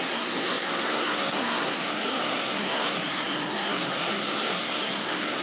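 Steady outdoor background noise with a faint low hum under it, and a couple of small clicks about a second or two in.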